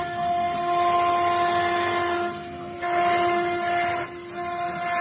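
Stone CNC router's spindle running with a steady, high-pitched whine while engraving marble, over a hiss that swells and drops away briefly twice, about two and a half and four seconds in.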